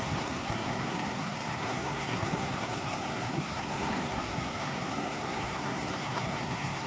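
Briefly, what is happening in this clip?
A creek running, a steady flow of water with no change.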